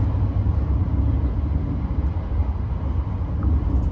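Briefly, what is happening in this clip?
Steady low rumble of a Hayabusa Shinkansen running at speed, heard inside the passenger car.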